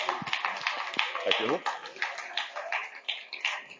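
Audience applauding, the clapping thinning out and dying away toward the end.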